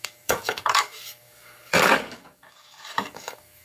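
Scissors and small hard items being handled and set down on a workbench. There are a few clicks and taps about half a second in, a louder clatter about two seconds in, and light taps just after three seconds.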